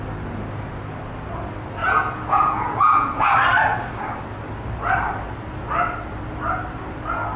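A dog barking repeatedly: about a dozen short barks starting about one and a half seconds in, the first few loudest and the later ones softer.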